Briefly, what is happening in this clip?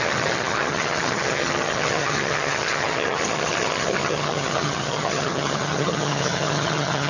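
Shallow mountain stream rushing over rocks.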